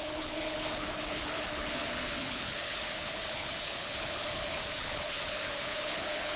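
Outlaw X Frame quadcopter's motors and propellers whining steadily, heard from the camera on the craft, with a steady rushing hiss of air over the microphone. The whine wavers slightly in pitch and rises a little near the end.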